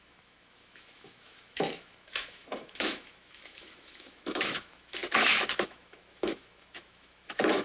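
Plaster being scraped and chipped out of a wall with a small hand tool: irregular short scraping and crunching bursts, about ten in all, starting about one and a half seconds in.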